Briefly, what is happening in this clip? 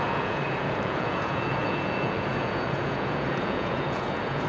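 Steady rushing of a fast whitewater river, with the low, even hum of diesel freight locomotives running slowly across a railway bridge.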